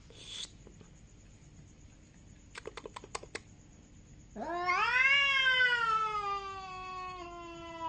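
Cat yowling (caterwauling) in a territorial face-off with a second cat: one long, loud call starting about halfway through that rises sharply, then slowly sinks. Before it come a brief noisy burst and a quick run of clicks.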